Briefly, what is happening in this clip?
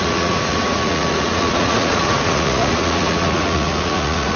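Steam engine of a paddle steamer running in its engine room: a steady, dense mechanical noise with a thin steady high whine over it.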